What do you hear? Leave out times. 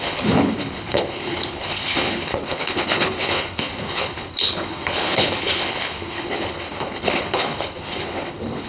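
Farrier's rasp filing a horse's hoof wall.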